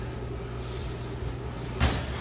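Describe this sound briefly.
Kickboxing sparring strikes landing on padded gloves and shin guards.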